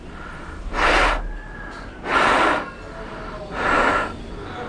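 A person breathing heavily through a full-face motorcycle helmet with the visor closed: three loud breaths about a second and a half apart.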